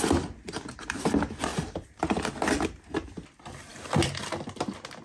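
Plastic spice and condiment sachets crinkling and knocking against a clear plastic drawer bin as they are packed in by hand, a run of irregular taps and thunks that thins out near the end.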